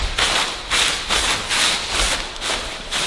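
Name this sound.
paper wiping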